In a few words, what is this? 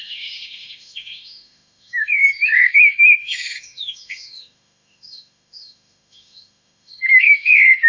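songbird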